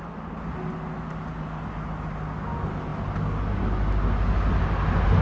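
A car approaching on the road, its engine and tyre noise growing steadily louder.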